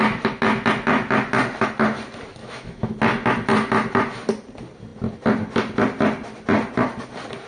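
A knife sawing through the thick wall of a plastic jug, each stroke giving a sharp crackling click, about five a second, in three runs with short pauses between.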